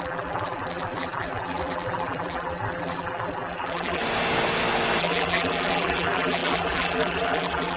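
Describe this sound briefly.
Steady rush of rooftop air-conditioning noise.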